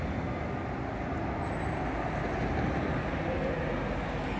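Steady road traffic noise, with vehicles driving past.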